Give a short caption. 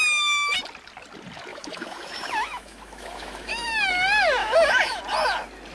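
Killer whale calls heard underwater.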